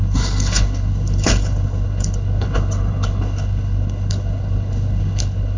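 Scattered small clicks and taps of plastic and metal as a Mini 4WD car's chassis and small hand tools are handled during assembly, with one sharper click about a second in. A steady low hum sits underneath.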